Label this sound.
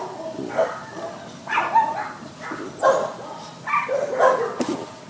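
belch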